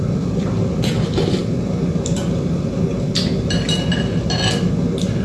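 Chopsticks and a spoon clicking and lightly clinking against a ceramic bowl, a handful of scattered taps, a few ringing briefly, over a steady low hum.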